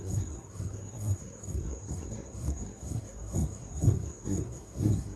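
Scissors cutting through suit fabric, snipping at about two strokes a second, each stroke a dull low thud, over a steady high-pitched whine.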